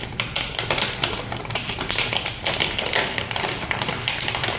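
Plastic instant mashed-potato packet crinkling and crackling in quick, irregular clicks as fingers pick and tear at its top edge.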